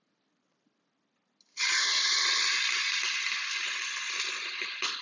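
Raw chicken pieces hitting hot oil in an Instant Pot, sizzling: the sizzle starts suddenly a little under two seconds in and slowly dies down, with a few light clicks.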